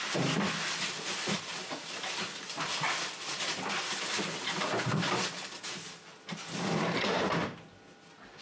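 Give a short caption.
Clattering and knocks of washing-machine parts being handled.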